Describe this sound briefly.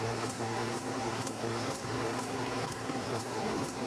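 PT 230 envelope glue and strip-tape applying machine running steadily.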